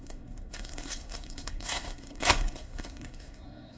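Foil wrapper of a trading card pack crinkling as it is opened and the cards slid out: a run of short rustles, the loudest about two and a half seconds in.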